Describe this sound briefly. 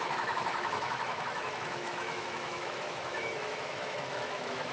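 O scale model trains running on a layout, a steady rolling rumble, with a hubbub of visitors' voices in the hall.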